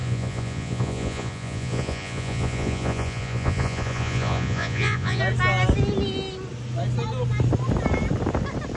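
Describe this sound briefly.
A small motorboat's engine running with a steady low drone, under wind rushing on the microphone and the wash of water.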